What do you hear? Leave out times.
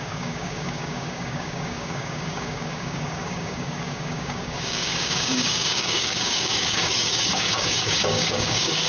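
Kitchen handling noises: irregular clicks and knocks over a low steady hiss.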